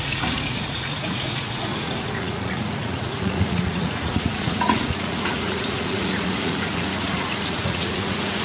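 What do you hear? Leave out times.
Oil sizzling steadily as whole fish fry in a wok.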